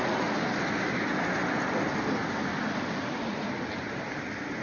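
Steady street traffic noise, a continuous rush of passing vehicles, slowly getting quieter.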